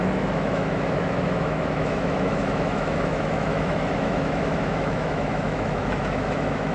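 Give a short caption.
Diesel engines of JCB backhoe loaders running steadily as a front loader bucket pushes soil, a low even engine drone.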